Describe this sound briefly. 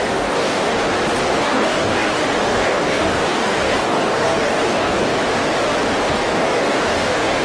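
Steady crowd hubbub in a packed hall, many voices blurring into one dense wash of noise. It is recorded so loud that it is overloaded and distorted.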